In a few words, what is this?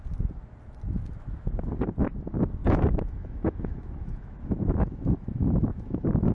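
wind noise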